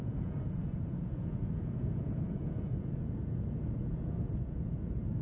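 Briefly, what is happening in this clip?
Cabin noise inside a Boeing 737-800 on approach, heard from a window seat over the wing: a deep, steady roar of the CFM56 turbofan engines and air rushing past the fuselage.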